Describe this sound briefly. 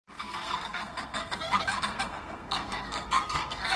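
Greylag and Egyptian geese honking in rapid, overlapping calls.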